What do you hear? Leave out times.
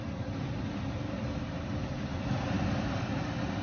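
A steady low rushing noise with no pauses.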